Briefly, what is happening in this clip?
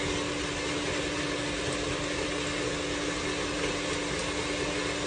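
Electric mixer running steadily at speed with a constant hum, creaming shortening, sugar and molasses together.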